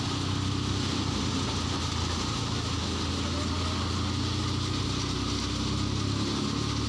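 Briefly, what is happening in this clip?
KS paddy thresher running steadily under load while threshing paddy: a constant machine hum with a broad rushing hiss over it, as threshed grain streams out of the outlet chute.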